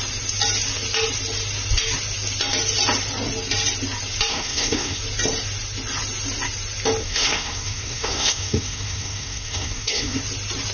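Diced potatoes, onions and dry spices sizzling in hot oil in a pressure cooker, with a steady hiss. A metal spoon stirs them, scraping and knocking against the pot at irregular moments.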